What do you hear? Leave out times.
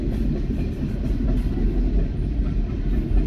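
Double-stack intermodal freight cars rolling steadily past: a continuous low rumble of steel wheels on rail.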